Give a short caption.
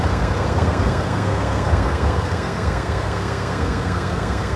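Road vehicle engines idling, a steady low hum.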